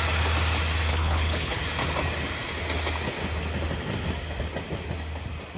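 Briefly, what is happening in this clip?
Seto-Ohashi Anpanman Torokko diesel train passing.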